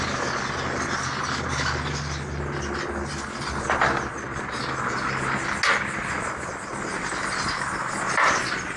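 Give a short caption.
Swiftlets twittering in short, high chirps.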